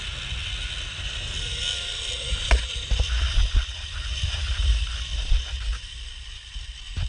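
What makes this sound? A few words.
zip-line trolley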